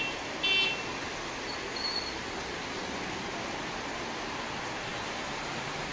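Steady hiss of heavy monsoon rain over a street, with two short, high vehicle horn toots in the first second.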